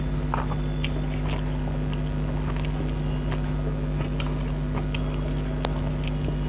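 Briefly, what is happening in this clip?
Close-up eating sounds: chewing a mouthful of rice with soft ash gourd curry (chal kumror ghonto), with wet mouth clicks and fingers mixing food on a metal plate, heard as scattered soft clicks over a steady low hum.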